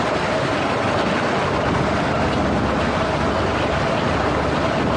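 Steady rushing of wind and water around a sailboat moving slowly through a lock chamber, with a low rumble underneath.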